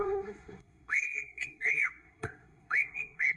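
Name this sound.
pup, cockatiel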